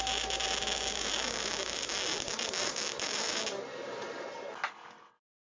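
MIG welder arc crackling and sputtering steadily as a bead is laid on thin body sheet steel, a new rear quarter panel being welded in. The crackle stops just under three and a half seconds in, leaving a fainter hiss before the sound cuts out.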